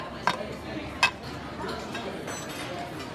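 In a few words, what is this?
serving utensils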